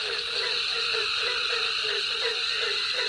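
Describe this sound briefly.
Night chorus of pond frogs.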